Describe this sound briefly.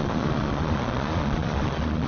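Ocean surf breaking on the shore, a continuous rush of waves, with wind buffeting the microphone.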